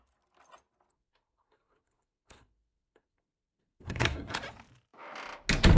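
A key being worked in a door lock: a few faint metallic clicks and rattles. About three and a half seconds in, louder rattling and scraping follow as the door is unlocked and pushed open.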